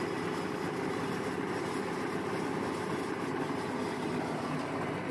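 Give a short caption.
Hydraulic leaf-spring bending press running steadily on its drive unit, a constant mechanical hum with no knocks or bangs as a leaf spring is pressed.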